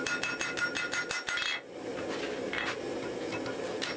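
Hand hammer striking a red-hot axe head on an anvil, the anvil ringing with each blow. A quick run of blows, about five a second, stops a little under two seconds in. After a pause the blows start again near the end.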